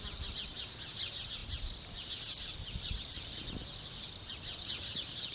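Small birds chirping continuously, many quick high chirps overlapping one another.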